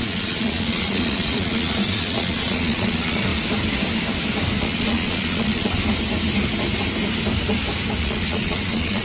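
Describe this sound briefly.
Quarry Hunslet narrow-gauge steam locomotive with escaping steam hissing loudly.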